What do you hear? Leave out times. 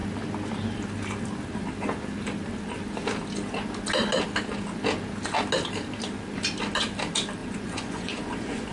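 Metal forks clinking and scraping on a plate of rice and stew, with quiet chewing. Scattered light clicks.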